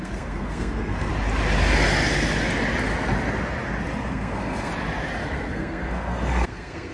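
Road traffic: a vehicle passing close by, rising to its loudest about two seconds in, then a steady rumble that cuts off abruptly near the end.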